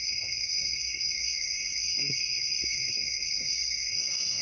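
Chorus of night insects such as crickets, a steady high-pitched calling in two pitches, with a few faint ticks.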